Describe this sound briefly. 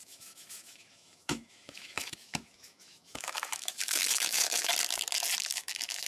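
Trading-card pack wrappers being torn open and crinkled by gloved hands, in three loud bursts.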